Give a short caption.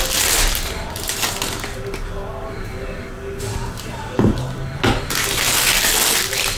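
Thick 2016 Panini Black Gold football cards being handled and flipped through by hand, rustling in a few short bursts.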